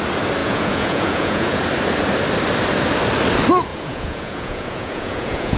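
Santa Cruz River whitewater rushing over and between boulders: a loud, steady rush. About three and a half seconds in comes a brief, sharp, pitched sound, after which the rush sounds quieter and duller.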